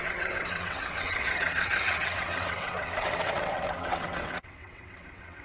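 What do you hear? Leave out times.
A 16mm-scale garden-railway locomotive and wagon running close by, a steady hiss and rattle that grows louder as the train passes.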